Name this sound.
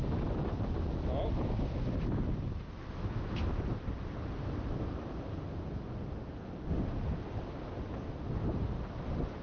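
wind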